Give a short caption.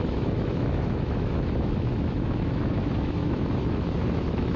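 Go kart's Tillotson 212cc single-cylinder engine driving through a CVT torque converter at wide-open throttle on a top-speed run.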